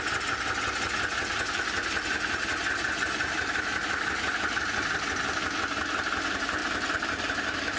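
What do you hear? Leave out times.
Small diesel shunting locomotive's engine running steadily as it moves slowly past with a tank wagon, with an even, fast pulsing beat.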